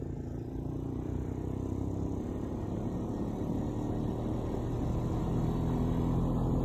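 ATV engine running as the quad is ridden along a snowy road, a steady hum that grows gradually louder.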